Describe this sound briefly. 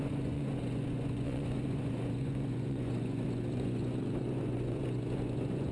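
Motorcycle engine running steadily at highway cruising speed, a constant low drone with wind and road noise rushing over the microphone.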